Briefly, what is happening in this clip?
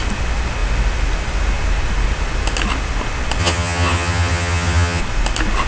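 Computer mouse button clicks, mostly in quick pairs like double-clicks, about five pairs spread over the stretch, over a faint steady low hum.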